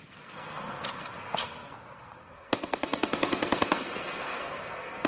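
M2 Browning .50 caliber heavy machine gun firing: a single sharp crack about one and a half seconds in, then a rapid burst of about a second and a quarter, and a second burst starting near the end.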